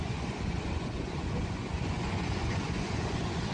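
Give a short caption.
Niagara's Horseshoe Falls: the steady, unbroken rush of a huge volume of water pouring over the crest, with a heavy low rumble.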